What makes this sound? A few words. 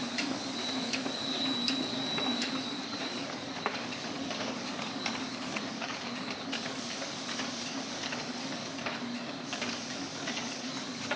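grooving machine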